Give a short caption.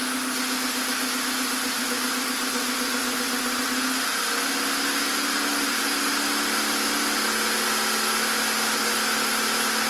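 Citroën GS engine idling as it warms up after a cold start, a steady hum.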